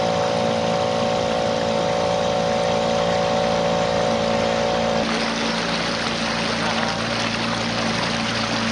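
Tiller-steered outboard motor running steadily under way, with wind and water hiss. About five seconds in, a higher whine drops out and the hiss grows louder.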